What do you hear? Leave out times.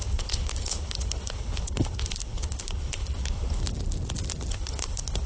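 Log fire crackling: dense, irregular sharp pops and snaps over a low steady rumble.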